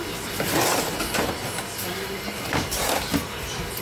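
Handling noise from a CRT television chassis being moved by hand: irregular knocks and clunks of the circuit board and its frame, about seven in all, over a faint steady hum.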